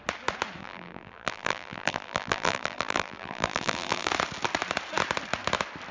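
Fireworks display going off in quick succession: a rapid string of sharp bangs and crackles. About halfway through it thickens into a denser barrage with a steady hiss under the reports.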